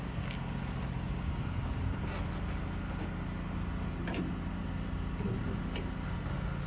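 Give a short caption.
Semi-truck's diesel engine idling steadily.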